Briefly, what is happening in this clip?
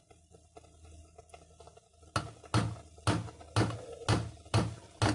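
Metal ladle knocking against stainless steel cookware while sauce is ladled out.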